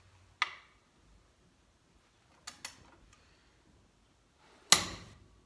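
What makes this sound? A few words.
impact wrench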